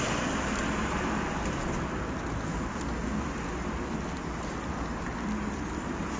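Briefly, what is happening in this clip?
Street traffic: cars passing one after another, the noise swelling and fading as each goes by, with one sharp short tap or knock late on.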